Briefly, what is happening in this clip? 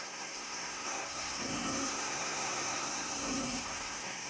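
Three-phase induction motor fed by a Danfoss FC-302 frequency converter on a test run of the repaired drive.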